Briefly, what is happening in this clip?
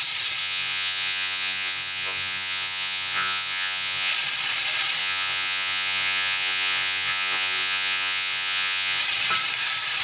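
Fish pieces sizzling steadily as they fry in hot oil in a black wok.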